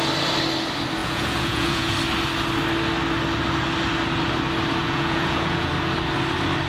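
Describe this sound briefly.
Claas Jaguar 940 forage harvester chopping maize under load: a loud, steady mechanical whine with several overtones over the engine's rumble.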